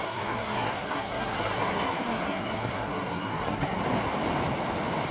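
Ocean surf: small waves breaking and washing up a sandy beach in a steady rush, with wind noise on the microphone.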